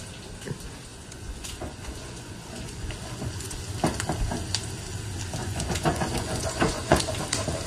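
Lemon-butter sauce bubbling and sizzling in a skillet over a gas flame while a silicone spatula stirs it, with scattered scrapes and taps against the pan. The stirring grows a little louder about halfway through.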